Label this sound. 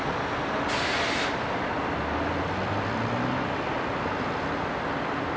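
truck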